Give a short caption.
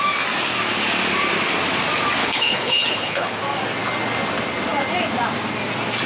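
A motor vehicle running on the street.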